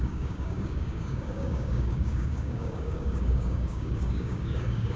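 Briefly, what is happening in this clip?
Coloured pencil shading on paper: a faint scratching of the pencil tip rubbing over the page, over a low steady rumble.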